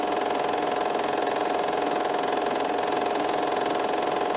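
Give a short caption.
8mm film projector running steadily: a constant mechanical whir with a steady hum, unchanging throughout.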